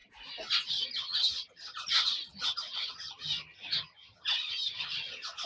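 Many caged finches chirping and calling over one another: a busy run of short, high calls, with a brief lull a little after four seconds.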